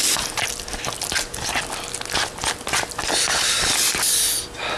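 A spoon tapping and scraping against plastic takeout containers as food is stirred and scooped, a run of sharp clicks with a longer rustling scrape near the end.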